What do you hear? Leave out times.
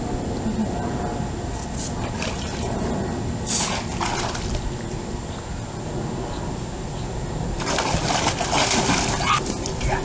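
A chocolate Labrador retriever splashing in the water of a shallow inflatable kiddie pool as she chases a hose spray.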